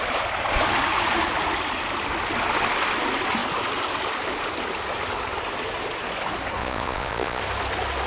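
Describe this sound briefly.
Shallow stream water rushing and rippling over rocks, a steady flowing sound.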